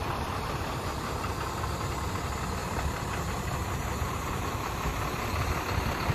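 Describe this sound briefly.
International 4300 dump truck's MaxForce DT inline-six diesel idling steadily.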